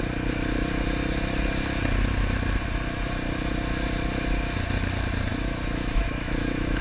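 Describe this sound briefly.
2009 Yamaha XT250's single-cylinder four-stroke engine running while under way on a dirt road, with wind noise.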